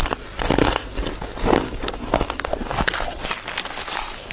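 Bites and chewing of powdery freezer-frost ice close to the microphone: an irregular run of dry, squeaky crunches.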